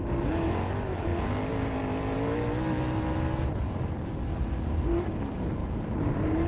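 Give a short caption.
Outlaw sprint car engine heard from inside the open cockpit at racing speed on a dirt oval, its pitch rising and falling over and over as the car accelerates and lifts through the laps, with heavy wind and road noise underneath.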